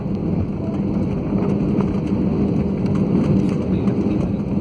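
Cabin noise of an Airbus A320-family airliner on its landing roll, spoilers deployed: a steady low roar of engines and runway rumble with a constant hum.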